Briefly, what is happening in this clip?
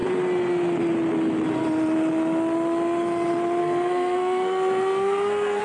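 Yamaha R6 600cc inline-four racing motorcycle engine at racing speed. Its note climbs and falls with the throttle through the corners and jumps suddenly at the gear changes, over steady wind rush.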